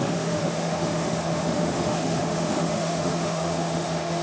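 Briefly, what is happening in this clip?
A river longboat's outboard engine running steadily under way, with water rushing along the hull and wind on the microphone.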